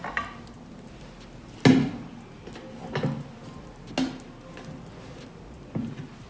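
Clunks and knocks of a new kitchen trash bin's swing lid being fitted and handled: about half a dozen separate knocks, the sharpest about one and a half seconds in.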